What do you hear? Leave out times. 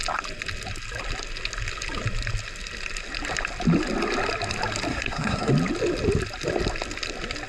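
Muffled sloshing and gurgling of moving water, heard through a camera held underwater. The sound swells and fades irregularly, with a few small clicks.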